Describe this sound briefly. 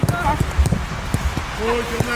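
Footballs being struck in a passing drill on a grass pitch: several sharp thuds of boots kicking the ball at irregular intervals.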